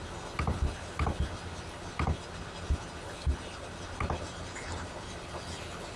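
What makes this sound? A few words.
computer mouse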